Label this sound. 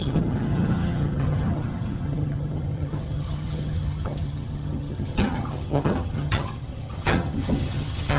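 griddle cooking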